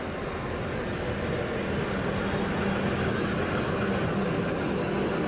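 ChME3 shunting diesel locomotive approaching with its six-cylinder diesel engine running, a steady low drone that grows a little louder as it nears.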